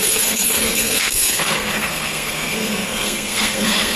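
Small plastic toy helicopter on the floor with its battery nearly flat, its little motor still whirring and the rotor clattering and ticking against the uneven landing spot, with a few sharp clicks in the first second and a half before it settles to a steadier whir.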